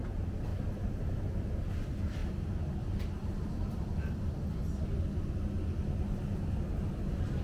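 Steady low hum inside a stationary electric passenger train, its onboard equipment running, with a few faint light ticks.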